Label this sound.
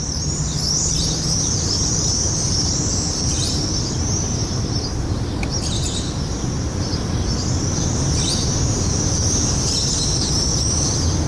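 birds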